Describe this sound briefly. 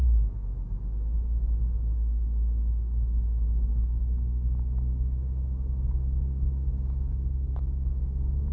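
Turbocharged Mazda MX-5 engine heard from inside the cabin while driving, with a steady low road rumble.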